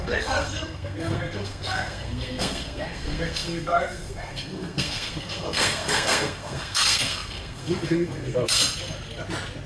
Hagenezen (inhabitants of The Hague) discussing stuff in at ice-cream parlor Florencia.
Recorded as part of The Hague Sound City for State-X/Newforms 2010.